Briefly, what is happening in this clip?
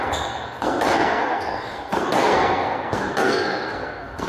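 Squash rally.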